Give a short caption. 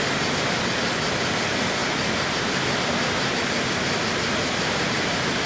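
Small waterfall plunging into a deep rock pool: a steady, even rush of falling and splashing water.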